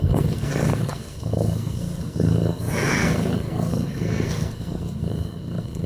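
Eight-month-old orange tabby kitten purring steadily while being petted, the purr swelling and fading in slow, even cycles. A brief thump sounds about a third of a second in.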